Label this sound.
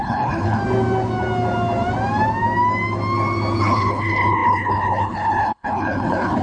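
siren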